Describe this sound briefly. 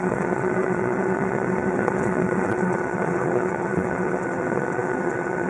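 Boeing 757 cabin noise while taxiing: the jet engines' steady hum with a steady whine on top, unchanging throughout.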